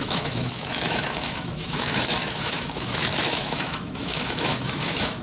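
Paper sheets that separate rounds of empanada dough rustling and crinkling irregularly as a hand lifts and shifts them in a stainless steel bowl.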